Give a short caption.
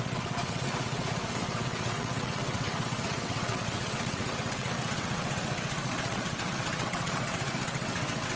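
Rice-husk grinding machine driven by a 6.5 hp petrol engine, running steadily under load while it mills husks into fine bran. There is a steady engine drone, with an even rushing noise from the milling chamber over it.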